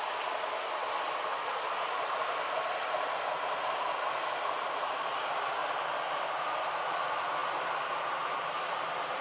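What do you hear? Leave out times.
Steam train with coaches passing.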